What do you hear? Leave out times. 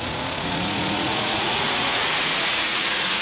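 Supercharged V8 of a super modified 2WD pulling truck idling.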